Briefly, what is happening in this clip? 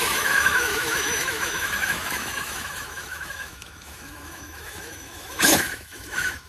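Axial Wraith RC rock racer's electric motor and geared drivetrain whining, swelling and fading as the throttle is worked, over the noise of its tyres on ice and rocks.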